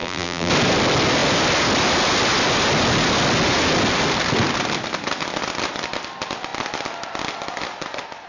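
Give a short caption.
Fireworks going off in a dense barrage of firecracker crackle.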